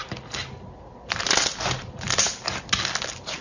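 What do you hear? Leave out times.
Hands squeezing, stretching and poking slime, making dense crackling and popping clicks in bursts.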